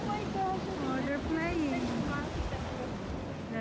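Ocean surf washing in over a rock shelf, a steady rush of breaking whitewater, with voices talking over it through the first half.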